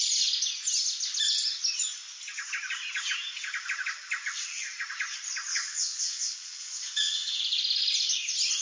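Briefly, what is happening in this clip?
Saffron finches singing.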